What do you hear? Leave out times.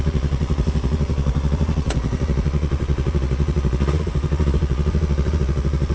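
2016 Yamaha R3's 321 cc parallel-twin engine idling steadily, with no revving, and a couple of faint clicks.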